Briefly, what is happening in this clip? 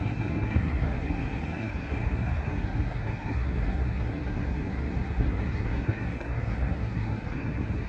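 Steady rumble of a train moving in the distance through the station, with a faint, steady high whine over it.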